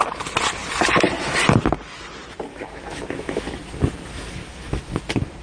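Handling noise: rustling fabric and a bag with a cluster of clicks and knocks as a hoodie is pulled out and held up. The loudest knock comes about one and a half seconds in, followed by quieter rustling with a few light ticks.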